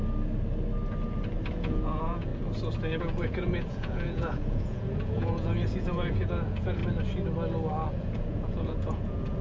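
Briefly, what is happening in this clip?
Diesel engine of a JCB telehandler running steadily, heard from inside its cab.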